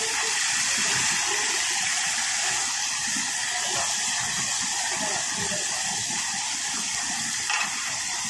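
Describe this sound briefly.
Whole masala-coated fish deep-frying in hot oil in a large iron pan: a loud, steady sizzle with an occasional pop.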